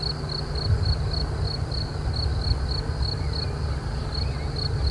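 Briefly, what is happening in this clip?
Crickets chirping in a steady, rapid, even pulse, over a faint low rumble from a distant Class 37 diesel locomotive's English Electric V12 engine working a loaded ballast train.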